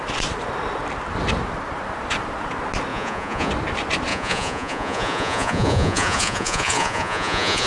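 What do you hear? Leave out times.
Pry tools and gloved hands working under the cracked screen glass of a Surface Pro 9 tablet: several sharp clicks as the tool snaps against the glass and frame, with scraping and rustling in between.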